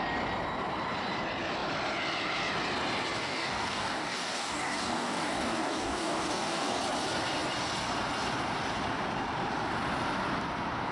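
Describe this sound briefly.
Jet engine noise from Airbus A320-family airliners on final approach passing low overhead: a loud, steady rush with whining tones that glide in pitch.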